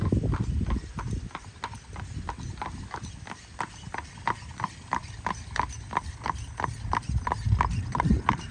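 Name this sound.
horse hooves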